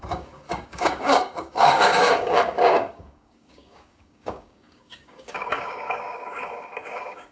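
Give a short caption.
PVC drainpipe sanding drum and wooden frame parts knocking and scraping against each other as the drum is fitted by hand into its wooden frame.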